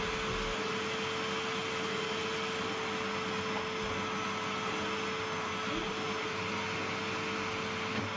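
Numatic Henry canister vacuum cleaner running steadily: a rush of air with a steady whine from the motor.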